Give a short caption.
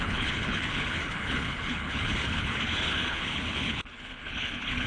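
Wind rushing over the camera microphone, with road noise from a 1965 Ford Mustang convertible driving with its top down.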